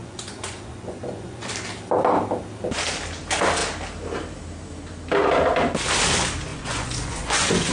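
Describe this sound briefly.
Kitchen food-preparation sounds: scattered knocks, clatter and rustling of utensils and food over a faint steady hum.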